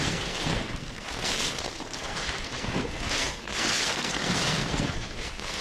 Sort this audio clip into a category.
Sound effects > Human sounds and actions